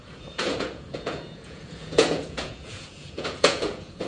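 Window frames being handled and shifted: a handful of irregular knocks and light clattering hits.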